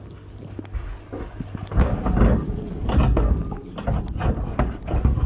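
Dishwasher running its wash cycle: water from the spray arms splashing unevenly against the dishes and the inside of the tub, growing louder and choppier about one and a half seconds in.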